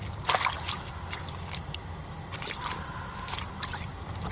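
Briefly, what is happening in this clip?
Wet mud squelching and splashing under rubber boots as a person in a rubber suit gets up out of a muddy puddle and wades out.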